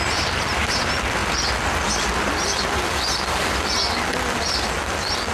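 A bird calling with a short, high chirp repeated about twice a second, over a steady low rumble.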